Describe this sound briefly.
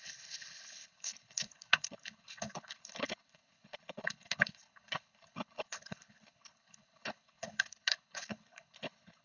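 Wooden spatula stirring thick meat curry in a steel pot, scraping and knocking against the pot in scattered clicks.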